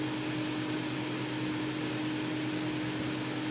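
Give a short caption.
Steady background hum with a constant low tone and a light hiss.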